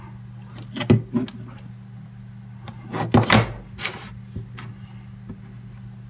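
Handling noise from a smartphone being moved about on a desk: a few knocks and clicks, the loudest about three seconds in, then a short rubbing scrape, over a steady low hum.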